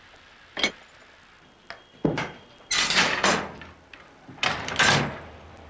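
Mechanical railway signalling gear at work: levers in a signal box lever frame being thrown. A sharp metal click comes about half a second in, then three heavy clanking, rattling pulls.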